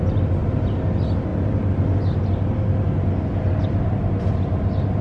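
Outdoor ambience: a steady low rumble, with a few faint short high chirps now and then.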